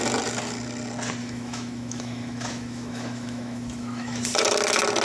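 A spring door stopper twanged by a dog: a buzzing, vibrating boing dying away at the start, then a second loud twang about four and a half seconds in that rings for about half a second and fades.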